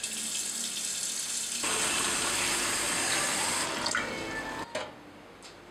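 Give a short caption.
Kitchen tap running into a stainless steel saucepan in a sink, filling it with water.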